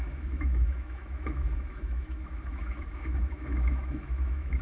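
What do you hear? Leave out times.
Wind buffeting the microphone of a camera on a sailboat under sail, a heavy low noise that rises and falls in gusts, over the hiss of water rushing past the heeled hull.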